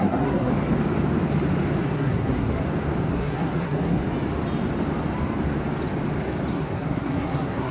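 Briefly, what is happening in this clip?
Passenger train running away down the track, the steady rumble of its wheels on the rails slowly fading as it recedes.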